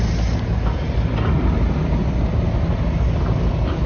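Motor vehicle driving, a steady low engine and road rumble.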